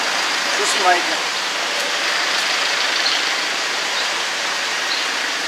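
Steady hum of distant city traffic, with a short bit of voice about a second in.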